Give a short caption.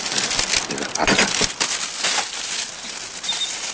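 Thin plastic carrier bag rustling and crinkling as it is handled and opened, with short sharp crackles throughout.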